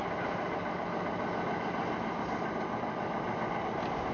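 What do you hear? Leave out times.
Kintetsu 1000 series electric commuter train running at speed, heard from inside the car: a steady, unbroken rumble of wheels on rail and running gear.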